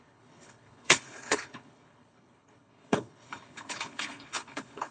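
Cardboard box handled and opened by hand: a few sharp knocks and taps, then a quick irregular run of clicks and crackles from about three and a half seconds in as the box's seal and flaps are worked open.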